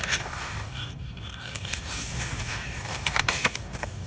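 Pages of a large glossy art book being turned by hand: paper rustling and scraping, with a cluster of sharp paper snaps a little after three seconds in as the new spread is pressed open.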